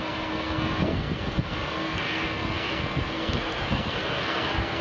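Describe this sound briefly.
Boeing 787-8's twin turbofan engines running at low taxi power.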